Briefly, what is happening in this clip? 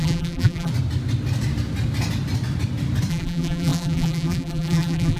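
An engine idling steadily and evenly, with a low, unchanging pitch and no revving.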